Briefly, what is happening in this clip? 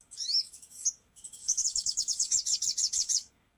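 Thick-billed spiderhunter calls.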